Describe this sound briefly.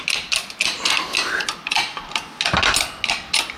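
Hydraulic shop press with a 12-ton bottle jack being pumped, clicking in a fast, even rhythm as it presses a drawn-cup needle roller bearing into an NP435 transmission case.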